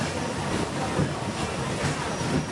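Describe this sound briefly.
Hong Kong's Peak Tram, a cable-hauled funicular car, running down the hill: a steady rumble of its wheels on the rails, heard from inside the car.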